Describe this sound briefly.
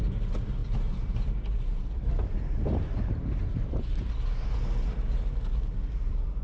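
Wind buffeting the microphone in a steady low rumble, with scattered short rustles and clicks from a plastic tarp being strapped down with hooked cords.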